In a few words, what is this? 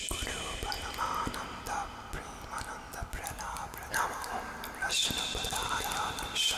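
whisper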